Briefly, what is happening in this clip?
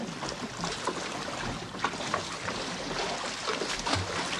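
Oars dipping and splashing in the water as a wooden rowing boat is rowed along.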